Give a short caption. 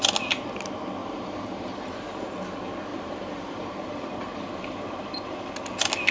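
Camera shutters clicking in a few scattered bursts over a steady hall hum as a new phone is held up for photographs.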